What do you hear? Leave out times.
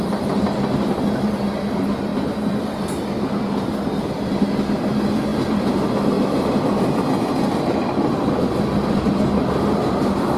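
Railcars of a manifest freight train (covered hoppers and boxcars) rolling past, a steady rumble of steel wheels on the rails.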